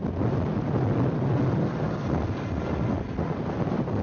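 Strong wind blowing over the camera microphone, a steady low rush with small gusts.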